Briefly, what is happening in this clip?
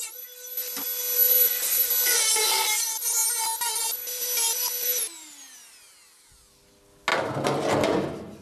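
A Dremel rotary tool with a small cut-off disc whines steadily as it cuts into the steel of the door-hinge mount.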